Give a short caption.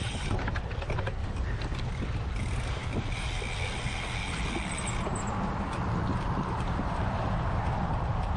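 A cyclocross bike being raced over rough ground, with wind buffeting the microphone and a steady low rumble and rattle from the bike.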